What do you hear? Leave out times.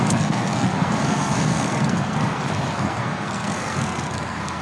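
Riding noise from a bicycle heard through a handlebar-mounted phone: wind rushing over the microphone and the rattle of the bike and mount on the path.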